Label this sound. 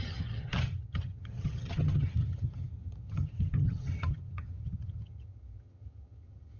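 cordless drill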